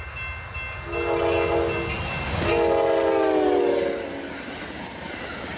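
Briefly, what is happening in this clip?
Diesel locomotive air horn blowing a chord in three blasts.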